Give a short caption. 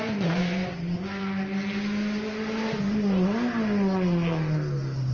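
Small hatchback competition car engines revving hard and lifting off again and again through a slalom course.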